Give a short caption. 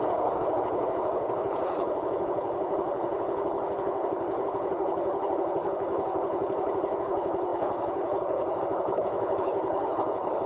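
Honda Cross Cub 110's small single-cylinder four-stroke engine running as the bike rides along.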